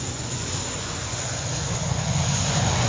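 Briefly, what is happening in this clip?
Kawasaki T-4 jet trainer's twin turbofans.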